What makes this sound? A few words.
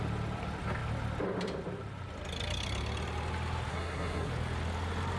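tractor engine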